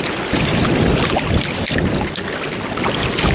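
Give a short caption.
Wind buffeting the microphone in a steady low rumble.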